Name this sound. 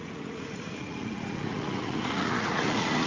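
vehicle engine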